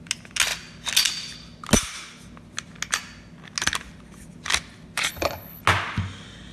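Sharp metallic clicks and clacks of a Glock 17 pistol with an aftermarket LANTAC slide being field-stripped by hand, the slide worked and drawn off the frame; about ten separate clacks, the loudest about one and a half seconds in.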